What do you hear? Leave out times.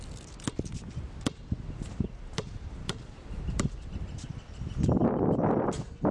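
Basketball bouncing on an outdoor court.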